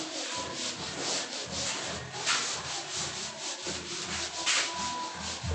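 Duster wiping a marker whiteboard: faint rubbing strokes, about two a second, with a couple of light knocks against the board.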